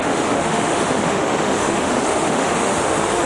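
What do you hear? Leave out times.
Steady rushing of wind over the microphone, mixed with skis gliding over packed snow on a downhill run, with no breaks or changes.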